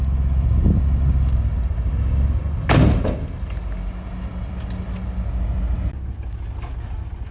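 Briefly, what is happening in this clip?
Diesel dump truck engines running, revving up and down at times.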